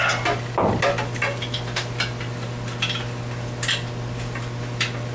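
Metal hand tool and fitting clicking and knocking as a fitting is lined up and tightened on nylon fuel-line tubing. There is a quick run of clicks and one louder knock in the first second and a half, then sparse single ticks.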